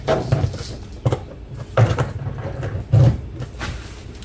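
Handling noise of a small 12-volt air-mattress pump: crinkling plastic wrapping and scattered knocks, the loudest about three seconds in. The pump itself is not running, because the car is not yet powered on to feed the 12-volt outlet.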